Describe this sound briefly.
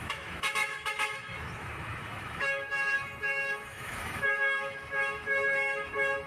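Truck horns tooting repeatedly over the running engines of a convoy of heavy dump trucks.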